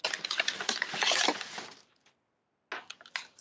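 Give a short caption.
Typing on a computer keyboard: two runs of rapid clicking keystrokes with a short break between them.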